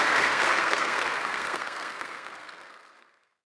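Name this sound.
applause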